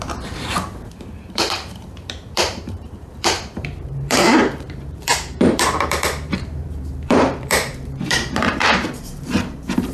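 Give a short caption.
Irregular sharp clicks, knocks and scrapes of hard 3D-printed plastic press parts being fitted together and set down on a plywood workbench, with a long hand tool worked inside the bore of a printed handle.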